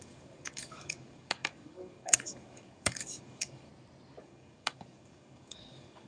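Scattered clicks of a computer mouse and keyboard keys, irregular and spaced a fraction of a second to a second apart, with a brief faint high tone about six seconds in.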